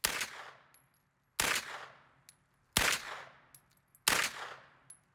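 Diamondback DB9R 9mm semi-automatic carbine fired four times, one shot about every 1.3 seconds, each report fading into a short echo. A short high ting follows each shot.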